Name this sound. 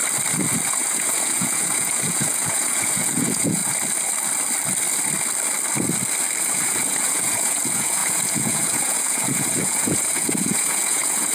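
gushing water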